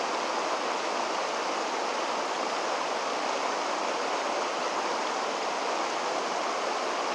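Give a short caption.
Water rushing steadily over a river weir and churning into white water below it: a constant, unbroken rushing noise.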